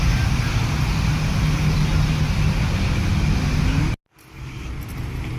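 Steady low rumbling outdoor noise, of the kind made by road traffic or wind on a microphone. It cuts off abruptly about three and a half seconds in, then comes back more quietly.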